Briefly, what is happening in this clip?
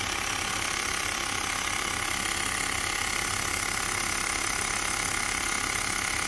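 Xiaomi Mi Portable Electric Air Pump's small compressor running steadily while it inflates a car tyre at about 2 bar.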